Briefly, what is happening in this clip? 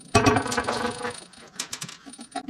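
Screwdriver prying steel balls out of an old ball bearing held in a bench vise.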